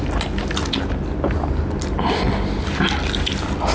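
Close-up eating sounds: wet chewing and mouth smacks with irregular sharp clicks, as rice is mixed by hand and eaten in big handfuls.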